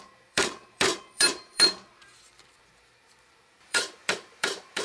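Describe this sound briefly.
A cleaver chopping lemongrass on a round wooden chopping block.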